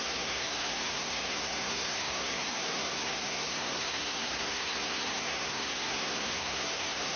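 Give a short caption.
Waterfall rushing down a steep rock face, a steady noise.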